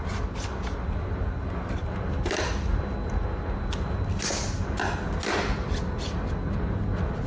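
A few sharp clicks or knocks: one about two and a half seconds in, then three more close together around four and a half seconds in, with fainter ticks between, over a faint steady background.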